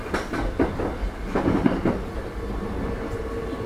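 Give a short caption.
Running sound of a Sanyo 5000 series electric train, heard from inside car KuMoHa 5010.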